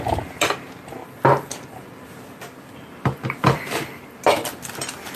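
Tableware and baked oyster shells clacking and clinking at the table: about five short, sharp knocks spread apart, the loudest about a second in.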